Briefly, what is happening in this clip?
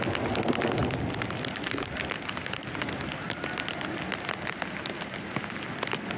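Heavy rain in strong wind, with drops hitting close to the microphone as a dense stream of rapid ticks over a low rush of wind.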